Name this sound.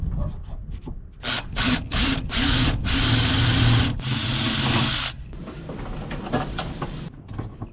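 power tool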